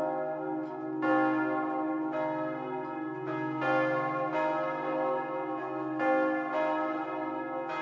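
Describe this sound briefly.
Two swinging bronze church bells, tuned to C and E-flat, ringing in full swing, heard close up from inside the belfry.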